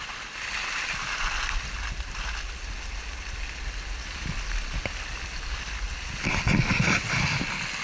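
Volkswagen Amarok 4x4 pickup driving off-road over a rough dirt track, heard from a camera mounted outside the truck as a steady low rumble of wind and driving noise. About six and a half seconds in comes a quick run of loud knocks and thuds.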